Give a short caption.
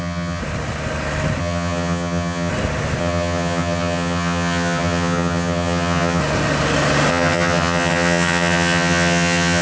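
New Holland T7.270 tractor's six-cylinder diesel engine running steadily under load as it pulls a reversible plough through stubble. A steady low engine hum throughout.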